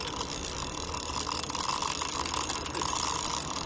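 Spinning reel's drag clicking in a rapid, continuous ratchet as a big sturgeon pulls line off against a very tight drag, swelling a little midway.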